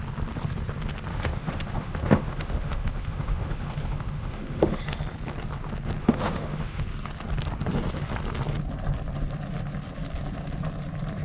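Wood cooking fire crackling steadily, with three sharper cracks about one and a half, four and a half and five and a half seconds in.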